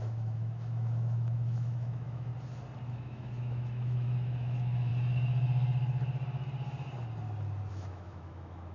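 Engine of a passing motor vehicle: a low steady hum that grows louder for several seconds, then drops a little in pitch and fades as it goes by.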